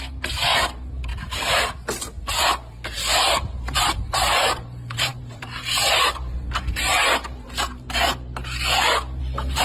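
A plastering trowel scraping wet cement render across a block wall in repeated sweeping strokes, one or two a second and uneven, over a low steady hum.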